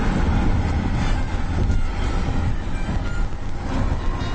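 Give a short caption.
Steady road and tyre noise with a low wind rumble from a car travelling at highway speed.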